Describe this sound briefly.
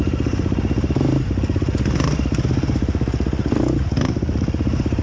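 KTM dirt bike engine running close up from on the bike, its revs rising and falling as it works up a rocky single-track trail. Scattered knocks and clatter come from the tyres and chassis going over rocks.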